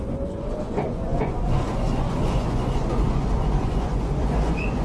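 Tram running and picking up speed, its electric traction motor giving a rising whine over the first second and a half. A steady rumble of wheels on rails builds through it, with two sharp knocks from the wheels and track about a second in.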